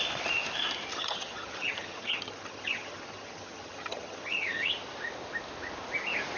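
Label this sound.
bird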